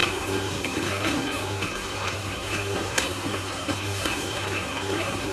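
A man eating with his hands: soft chewing and small scattered clicks and ticks of mouth and fingers, with a slightly sharper click near the end, over a low steady hum.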